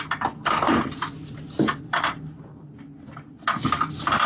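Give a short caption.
Metal parts of a vintage hand-crank ice cream freezer being fitted together by hand: the can lid and cast-iron gear frame knock, clink and scrape against the can in irregular bursts, with short pauses.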